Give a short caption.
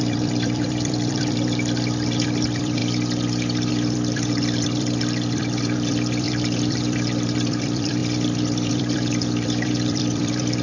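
Aquarium pump humming steadily, with a steady trickle of running water.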